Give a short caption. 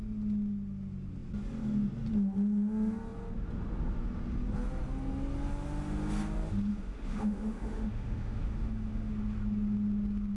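BMW 328i E36's straight-six, breathing through a stainless exhaust and 6-into-2 header, heard from inside the cabin while driving: the engine note climbs under acceleration and drops back at the shifts of the manual gearbox.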